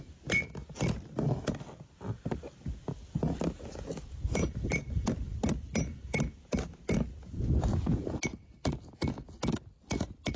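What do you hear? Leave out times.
Hammer striking the thin aluminum skin of a pop-up camper roof, backed by a heavy iron plate, to flatten a curled tear: a long series of sharp metallic knocks, some with a short ring.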